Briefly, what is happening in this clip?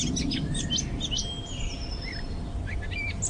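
Many songbirds chirping and singing over a low rumble and a faint steady tone.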